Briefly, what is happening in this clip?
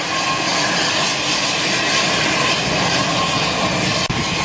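Turbine noise from a parked Lockheed C-130 Hercules: a loud, steady whine and rumble.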